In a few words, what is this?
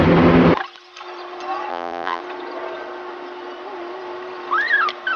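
bird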